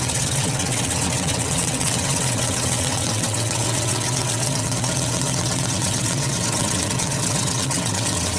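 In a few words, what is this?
race car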